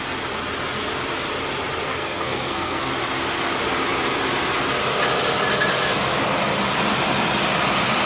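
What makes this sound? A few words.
car engine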